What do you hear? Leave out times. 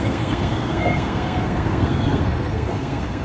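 Diesel engine of a 2x2 AC sleeper coach running as the bus rolls slowly past in traffic, amid general road traffic noise.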